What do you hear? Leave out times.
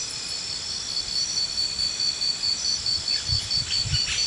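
A steady chorus of insects shrilling, with high pulsing trills that fade and return, and a few short high chirps.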